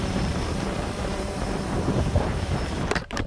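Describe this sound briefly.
Camera drone's propellers running with wind rushing on its onboard microphone.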